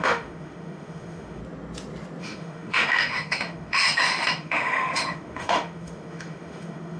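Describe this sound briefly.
Small metal camera quick-release parts being handled.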